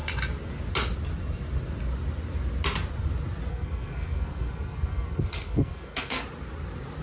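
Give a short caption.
Square ceramic plates and bowls being set out, each giving a short, sharp clink, about ten spread through the stretch, over a steady low rumble.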